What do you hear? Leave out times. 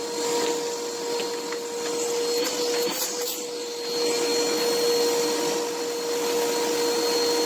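Vacuum cleaner running with a steady whine as its hose sucks dust out of a refrigerator's clogged condenser coils. The sound dips briefly a few times.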